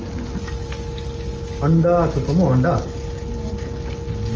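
Food sizzling as it fries in oil in a pan, a steady hiss. About two seconds in, a man's voice sounds briefly over it for about a second.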